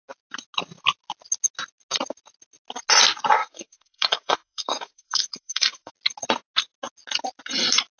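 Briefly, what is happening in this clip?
Close-miked chewing and mouth sounds of a man eating luchi (puffed fried bread) and curry with his hands. There are irregular soft clicks and crackles as the bread is torn and the fingers touch the plate and bowls.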